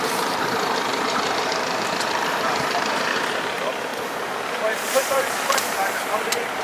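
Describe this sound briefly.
Indistinct chatter of several people talking over a steady outdoor background noise, with a few short knocks and clicks.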